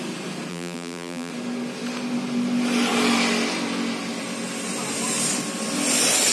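Canon iR5000 photocopier running as it reads the originals: a steady motor hum that rises slightly in pitch about two seconds in, with bursts of hissing noise about three seconds in and again near the end.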